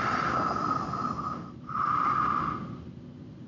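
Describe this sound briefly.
A person breathing.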